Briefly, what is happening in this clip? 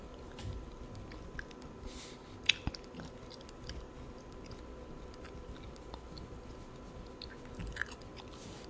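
Gum chewed close to the microphone: irregular wet smacks and clicks.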